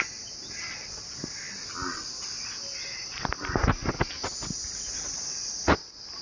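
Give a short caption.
Steady high-pitched chorus of insects, crickets or cicadas, with a few scattered sharp knocks and clicks.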